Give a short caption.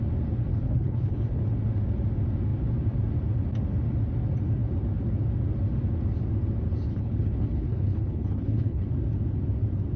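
Airbus A350-900's Rolls-Royce Trent XWB engines at takeoff thrust, heard from inside the cabin as a loud, steady, deep rumble through the takeoff and initial climb.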